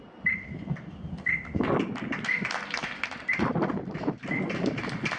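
A short, high tone sounds about once a second, seven times. From about a second in it is joined by irregular taps and shuffling, as of feet on pavement.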